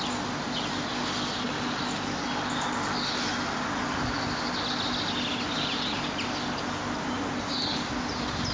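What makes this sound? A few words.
bird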